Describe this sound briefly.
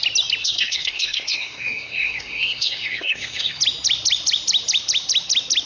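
Songbird singing long, fast trills of rapidly repeated high notes, phrase after phrase with short breaks, with a few warbled notes mixed in.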